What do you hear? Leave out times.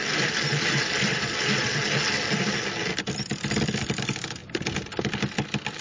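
Pontos Grinder sailboat winch cranked by hand to hoist a mainsail: a steady mechanical whir from the winch gearing.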